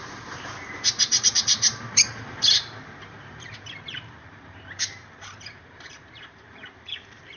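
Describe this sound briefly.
Lovebirds bathing in a shallow bowl of water.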